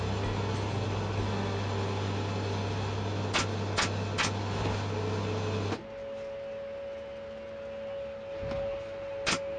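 Pneumatic staple gun firing staples into a wooden canvas frame: three quick sharp shots, then about six seconds later another three, over a steady mechanical hum that cuts off abruptly between the two sets.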